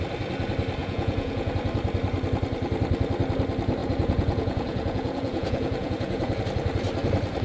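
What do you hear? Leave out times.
Royal Enfield Classic 350's single-cylinder engine running while riding.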